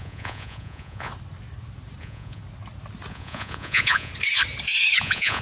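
Two young monkeys scuffling in low leafy plants: faint rustles and steps at first, then about four seconds in a sudden burst of loud, rapid, scratchy sounds as they tussle.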